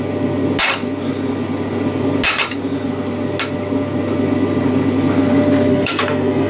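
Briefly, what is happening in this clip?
Hammer blows on a handled top tool set against a red-hot round bar on an anvil.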